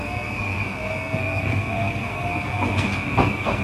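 JR East E235 series EMU motor car under power, its SiC-VVVF traction inverter whine climbing in pitch in repeated short rising glides over a steady high whine and low hum as the train gathers speed. A few sharp clicks from the wheels crossing rail joints come about three seconds in.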